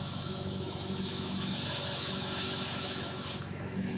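Motorboat engine running steadily under way, with the rush of water from the boat's wake. It gets a little louder near the end.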